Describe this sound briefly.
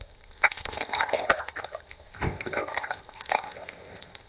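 Water gurgling and sloshing, heard underwater through a GoPro's waterproof housing, with many sharp clicks and pops.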